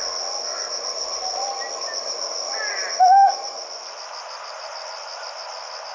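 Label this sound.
owl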